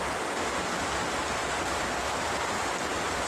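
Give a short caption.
Steady rain falling, a dense even hiss that holds without change.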